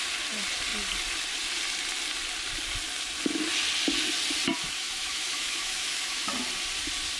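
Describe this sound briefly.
Chopped tomatoes and onions frying in hot oil in an aluminium pot, a steady sizzle, stirred with a wooden cooking stick.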